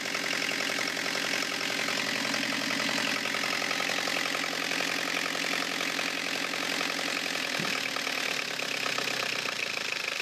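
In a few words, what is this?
diesel engine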